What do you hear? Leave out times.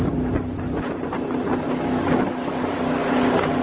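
V8 power boat's engine running steadily at speed, with wind buffeting the microphone.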